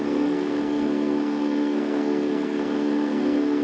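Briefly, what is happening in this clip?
Boat's outboard motor running at a steady speed, its pitch holding constant throughout.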